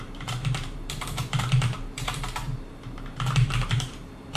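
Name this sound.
computer keyboard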